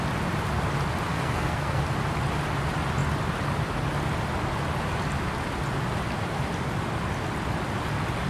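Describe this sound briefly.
Small river's current rushing and splashing steadily, with a low rumble underneath.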